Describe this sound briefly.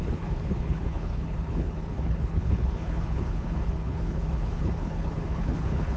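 Maserati GranTurismo's V8 cruising at steady highway speed, heard from inside the cabin: a steady low engine drone under road and tyre noise.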